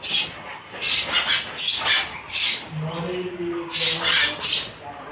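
Sparrow chirping: a dozen or so short, sharp chirps in quick, uneven succession, with a faint low hum underneath in the second half.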